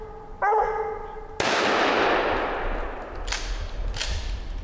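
A treeing hound barks once, then a single gunshot goes off at a treed squirrel and its echo fades away over the next few seconds. Two sharp clicks come near the end.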